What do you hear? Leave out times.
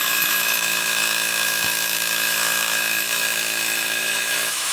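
TOTAL TH115326 1500 W SDS-plus rotary hammer running in chisel mode, its flat chisel hammering into rock and breaking it apart.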